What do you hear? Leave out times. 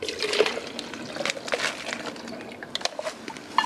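A water-filled plastic bottle being handled and hung upside down on a tree branch: many irregular sharp crinkles and clicks of the plastic, with a little sloshing of water.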